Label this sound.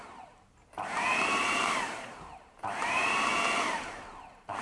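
food processor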